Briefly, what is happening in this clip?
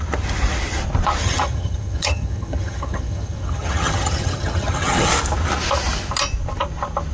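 Click-type torque wrench on a 15 mm socket tightening the oil drain plug.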